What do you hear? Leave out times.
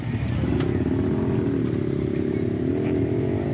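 Small motorcycle engines running close by.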